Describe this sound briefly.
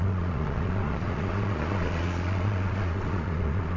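Car engine running at highway speed with steady tyre and road noise, heard from inside the moving car.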